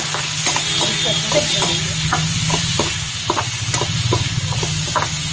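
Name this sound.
spatula stirring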